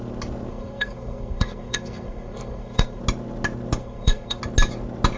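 Metal spoon clinking against a small ceramic bowl while grated pecorino romano cheese is spooned out of it: scattered light clinks, sparse at first and coming more often and louder in the second half.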